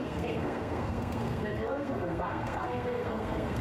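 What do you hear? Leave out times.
JR East E233 series electric train running with steady motor and wheel-on-rail noise while coasting toward a station stop, heard from the cab. A voice speaks over the running noise at times.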